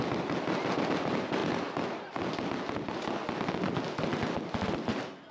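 Spark-spraying fireworks showering sparks close by, with a continuous hiss and rapid, dense crackling pops. The noise dips briefly near the end and then picks up again.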